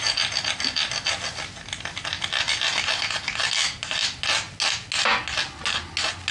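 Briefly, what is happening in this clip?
Wood file rasping back and forth on a magnesium fire-starter stick, scraping off magnesium shavings for tinder.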